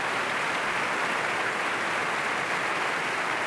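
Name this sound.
audience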